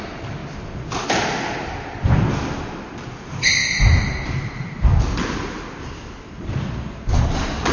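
A squash rally: the ball is struck by rackets and hits the walls in sharp thuds about once a second. A short shoe squeak on the wooden court floor comes about three and a half seconds in.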